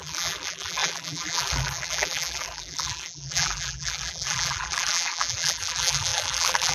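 Tissue paper rustling and crinkling as it is scrunched and folded by hand. Under it runs a gusting low rumble of wind on the microphone.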